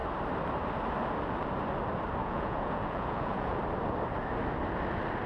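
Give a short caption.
Wind rushing over the microphone of a hand-mounted camera during a tandem skydive.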